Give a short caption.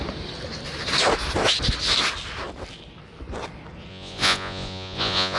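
A few short scuffs and knocks.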